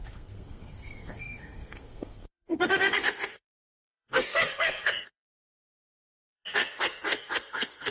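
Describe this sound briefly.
A puppy whimpers softly a few times.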